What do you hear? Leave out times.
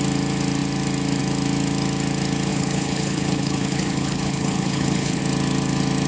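Pressure washer engine running steadily at constant speed, with the hiss of a rotary surface cleaner spraying across concrete.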